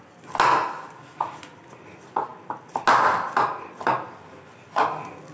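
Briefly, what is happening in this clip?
Hands kneading besan sev dough in a plastic bowl: about ten irregular soft thumps and slaps as the dough is pressed and pushed against the bowl.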